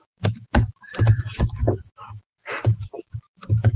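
Typing on a computer keyboard: irregular keystrokes in short runs, starting about half a second in.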